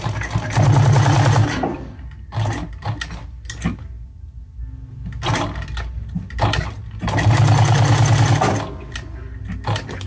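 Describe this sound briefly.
Jack S5 industrial post-bed sewing machine stitching a leather patch onto a hat in about five short runs of rapid stitching, stopping between them while the hat is turned.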